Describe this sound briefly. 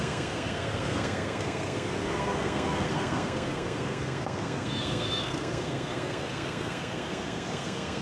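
Heavy motor-scooter traffic running past on a city street, with horns tooting several times.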